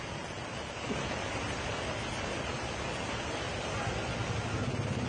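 Heavy rain pouring down as a steady, dense hiss.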